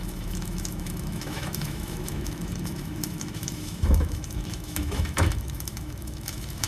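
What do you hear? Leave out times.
A pot of ramen broth simmering on the stove with a low steady sound.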